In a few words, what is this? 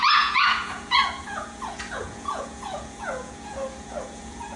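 puppy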